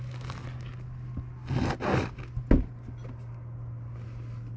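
A heavy woven rug being handled and rolled on a cement-block ledge: a rustling, scraping swish about two seconds in, then a single sharp thump. A steady low hum runs underneath.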